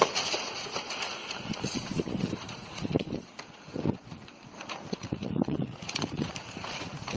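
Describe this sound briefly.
Tyvek sail fabric crackling and rustling as the wind works it, with scattered clicks from handling and footsteps.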